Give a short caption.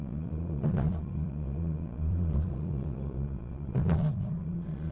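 Alstom Citadis 402 tram running along its line, heard from inside the car: a loud, steady low rumble of running gear on the rails, broken by a few sharp knocks.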